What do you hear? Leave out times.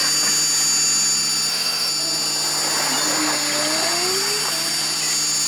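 Japanese railway level-crossing alarm ringing steadily.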